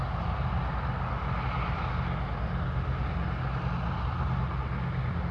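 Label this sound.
aircraft engine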